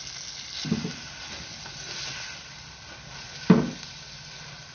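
Chicken pieces with onion and green chilli sizzling in hot oil in a clay pot, stirred with a spatula. The spatula knocks against the pot twice, about a second in and again, louder, a little past the middle.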